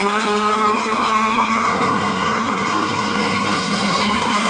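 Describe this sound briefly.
Engines of several radio-controlled racing boats running at full throttle, each a high whine whose pitch rises and falls as the boats race and turn.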